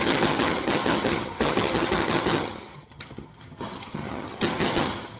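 HPA-powered airsoft guns firing in rapid full-auto strings: two long strings of quick shots with a short break between them, a quieter lull in the middle, then another loud string near the end.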